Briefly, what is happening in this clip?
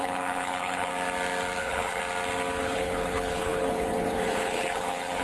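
Powered paraglider's (paramotor's) engine and propeller droning steadily overhead at an even pitch, with wind rumbling on the microphone.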